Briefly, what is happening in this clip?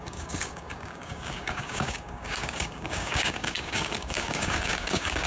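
Paper banknotes and plastic cash-binder envelopes rustling and crinkling as they are handled, in short irregular crackles.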